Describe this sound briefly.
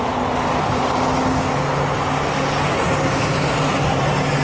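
Road traffic: the continuous rumble of passing vehicles.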